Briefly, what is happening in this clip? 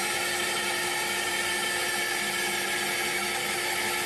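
Bandsaw cutting through a thick glued-up block of wood, the blade hissing steadily through the cut.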